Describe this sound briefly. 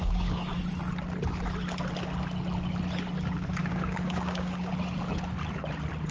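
A bass boat's bow-mounted electric trolling motor running with a steady hum, with water lapping at the hull.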